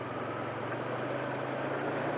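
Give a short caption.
ATV engine running as it is ridden along a trail.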